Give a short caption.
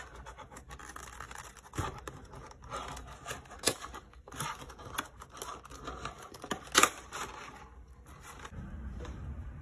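Clear plastic clamshell package being handled and opened: stiff plastic crackling and clicking.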